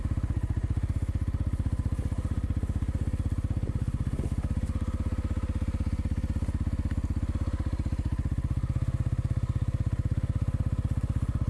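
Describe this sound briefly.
Dirt bike engine running steadily under way on a trail, its level holding even with only small dips and rises.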